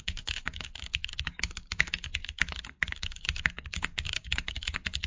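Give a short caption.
Fast, continuous typing on a Geonworks F1-8X tenkeyless custom keyboard with lubed Gateron Clear linear switches on a gasket-mounted aluminium leaf-spring plate: a dense run of keystroke clacks, with a couple of brief pauses.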